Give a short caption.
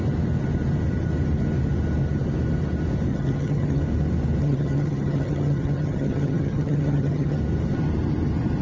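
Boeing 737-800 in flight, heard inside the cabin by the wing: a steady, loud rumble of its CFM56-7B turbofan engines and airflow, with a faint high steady whine above it.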